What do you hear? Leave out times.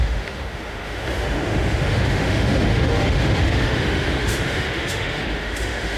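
Surf breaking and washing up a shingle beach, with wind rumbling on the microphone.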